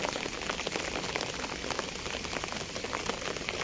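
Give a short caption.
Steady rain.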